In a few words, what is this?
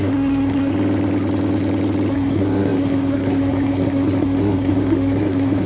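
motorcycle engine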